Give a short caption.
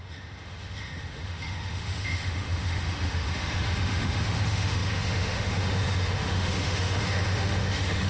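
Approaching GE diesel-electric freight locomotives running under power with a steady low drone.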